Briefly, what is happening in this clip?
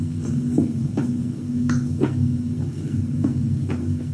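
Chewing a mouthful of Belgorod chalk with the mouth closed.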